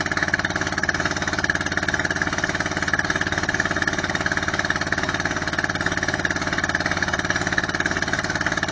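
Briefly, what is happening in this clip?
Outrigger boat (bangka) engine running steadily, its hum holding the same pitch and loudness throughout.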